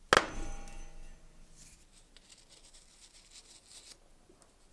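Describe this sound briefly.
A hard knock with a short ringing tail.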